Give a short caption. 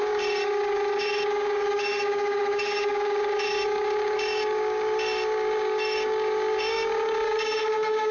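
Motors and propellers of a 7-inch FPV quadcopter (Emax Eco 2807 1300kv brushless motors on 6S) whining steadily, as picked up by the onboard camera.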